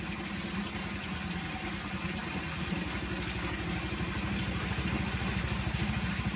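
An engine running steadily with a low, rapid pulse, growing slightly louder over the few seconds.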